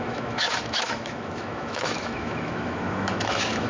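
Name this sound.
airsoft gun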